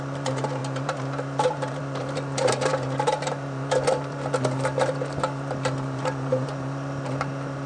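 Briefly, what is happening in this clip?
Cat 432E backhoe loader's diesel engine running steadily as its backhoe digs frozen ground.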